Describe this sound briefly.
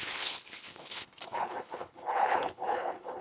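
A roll-top dry bag's stiff coated fabric crinkling and rustling as it is handled, unrolled and pulled open.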